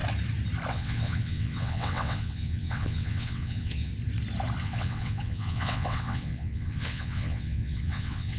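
Outdoor rural ambience with scattered animal calls over a steady low rumble and a constant high-pitched background.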